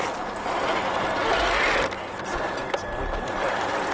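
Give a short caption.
Traxxas TRX-4 RC crawler's electric motor and geared drivetrain whirring as it creeps over gravel, with scattered clicks and rattles.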